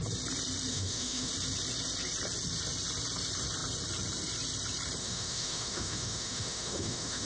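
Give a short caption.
Kitchen faucet running steadily into a bowl of shrimp being rinsed by hand in a stainless steel sink.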